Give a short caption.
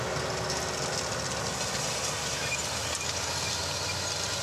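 John Deere 7530 tractor's six-cylinder diesel running steadily under load while pulling a Kuhn Speedliner 4000 seed drill across the field, heard from outside with a steady hiss over the engine.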